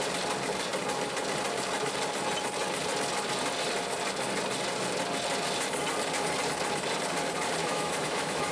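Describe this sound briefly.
1915 Fowler K7 steam ploughing engine running fast and working hard as it winds its cable to haul the plough. A steady, loud mechanical clatter of the motion and exhaust, without a break.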